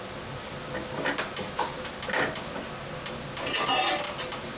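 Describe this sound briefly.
Handling noises on a 9-inch Task Force band saw as its upper wheel and blade are worked by hand.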